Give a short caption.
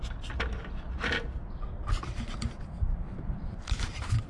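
Irregular clicks, taps and knocks of motorcycle plastic trim and parts being handled and pushed into place.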